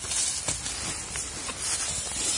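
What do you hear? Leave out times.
Two dogs play-fighting in dry grass: faint, irregular rustling and scuffling.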